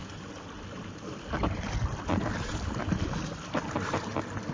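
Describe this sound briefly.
Wind buffeting the microphone in irregular gusts over water rushing and splashing around a surfski on the open sea.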